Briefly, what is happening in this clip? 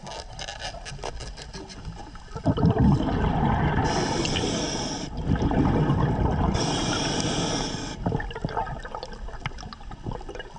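Scuba diver breathing through an Atomic regulator underwater.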